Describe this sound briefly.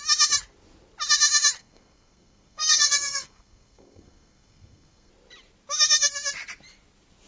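Young lamb bleating repeatedly.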